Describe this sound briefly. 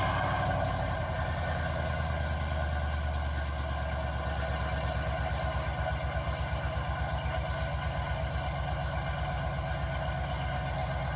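Cold start of a 2003 Chevrolet Silverado breathing through long-tube headers, a Y-pipe with no catalytic converters and a Flowmaster Super 10 muffler.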